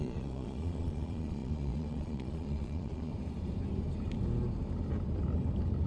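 Steady low road and engine rumble heard from inside a vehicle's cabin as it drives along a city street.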